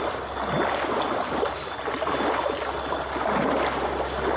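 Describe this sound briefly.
Small waves lapping and washing on a pebbly lakeshore.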